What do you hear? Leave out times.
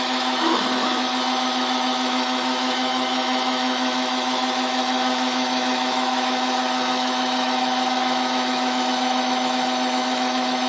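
CNC router spindle running with a steady high-pitched whine while a small engraving bit mills copper traces on a circuit board.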